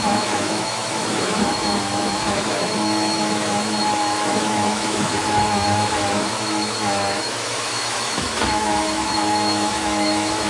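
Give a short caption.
Upright bagless vacuum cleaner running steadily on a hardwood floor: a constant motor drone with a thin, high whine over it.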